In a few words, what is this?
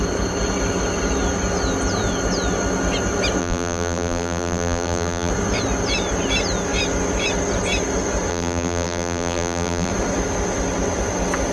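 birds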